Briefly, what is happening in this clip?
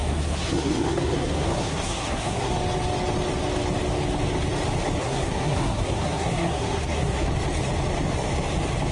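Palace On Wheels passenger coaches rolling past at speed: a loud, steady rumble and clatter of steel wheels on the rails.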